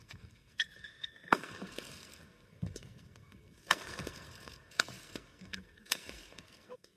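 Badminton rally: sharp racket strikes on the shuttlecock about once a second, the loudest about three and a half seconds in, with a brief squeak of shoes on the court floor early on.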